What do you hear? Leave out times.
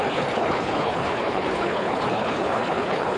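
Flowing river water rushing steadily, an even unbroken noise.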